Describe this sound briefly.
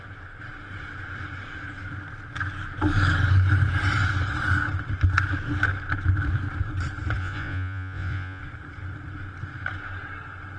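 Ice rink sound: a steady hum of the arena with scattered sharp clicks of sticks and puck.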